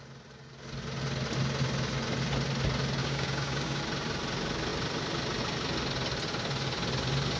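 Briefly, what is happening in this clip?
Case IH JX100 tractor engine running steadily, heard from inside the cab.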